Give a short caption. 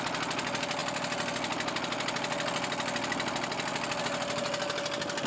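A boat's engine running steadily at constant speed with a loud, fast, even beat.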